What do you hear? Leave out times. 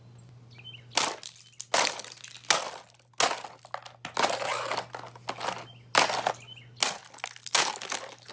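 A golf club repeatedly smashing a plastic Proctor Silex drip coffee maker on concrete.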